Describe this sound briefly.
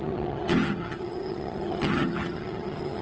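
Ultra4 off-road race car's engine idling steadily, heard from inside the cockpit.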